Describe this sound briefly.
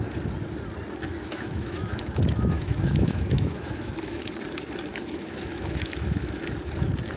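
Mountain bike rolling along a dirt trail: steady tyre rumble with irregular knocks from bumps in the surface.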